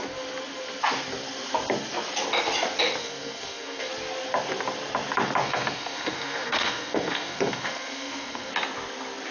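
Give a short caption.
Scattered clicks, taps and knocks of small plastic toy figures and props being handled and set down on a wooden tabletop, over a steady hiss.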